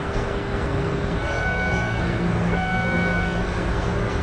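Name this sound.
engine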